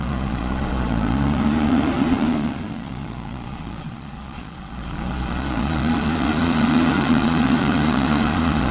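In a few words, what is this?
backhoe loader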